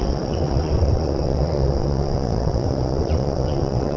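Insects trilling steadily in one high, even tone, over a low rumble, with a few faint short chirps.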